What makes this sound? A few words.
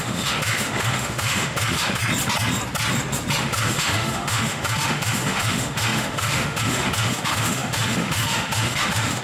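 stationary engine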